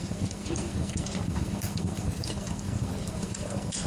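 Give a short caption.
Typing on a laptop keyboard, soft irregular key clicks, over a faint steady hum and a bed of low, uneven knocking.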